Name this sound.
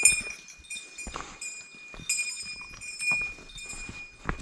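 bell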